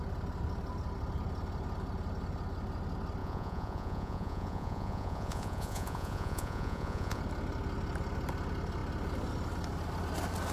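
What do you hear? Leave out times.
Jaguar XF's 3.0-litre V6 turbodiesel idling steadily with a low, even hum.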